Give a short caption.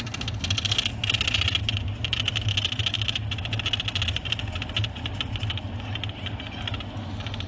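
Winnebago Navion slide-out room moving in or out, squeaking and rattling as it travels, over a steady low hum.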